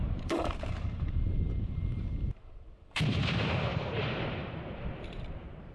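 A hand-held grenade launcher fires once, a sharp crack about half a second in. Later a louder blast follows as the grenade explodes at the target about 150 m downrange, its rumble rolling away slowly.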